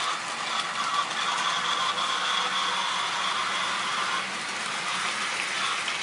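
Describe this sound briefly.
Model railway trains running on sectional track: scattered clicking of wheels over rail joints.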